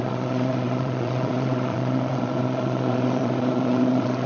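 Motorboat's outboard engine running at a steady speed while the boat is under way, a constant hum with a steady rush of wind and water over it.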